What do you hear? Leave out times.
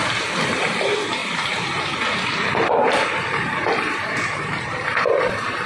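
Onions frying in oil, sizzling in a pan as mashed boiled potatoes are tipped in, with a few sharp knocks of a utensil.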